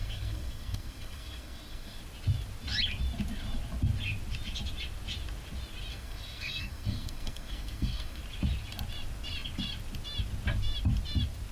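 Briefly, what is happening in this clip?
Cockatiels chirping throughout in many short repeated notes.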